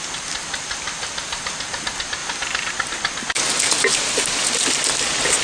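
Wet duck feathers being plucked by hand: irregular crackling and tearing clicks that start suddenly about three and a half seconds in. Before that, only a faint rapid ticking.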